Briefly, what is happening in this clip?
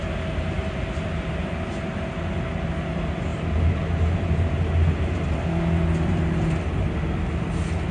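Electric bus drive motor whining from inside the passenger cabin, its pitch climbing slowly as the bus gathers speed, over a steady rumble of road and tyres.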